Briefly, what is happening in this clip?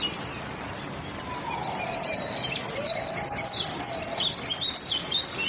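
Several birds chirping and singing over a steady background hiss.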